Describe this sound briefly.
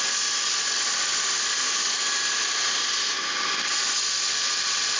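Belt grinder running and grinding steel: a steady hiss over a constant whine from the machine.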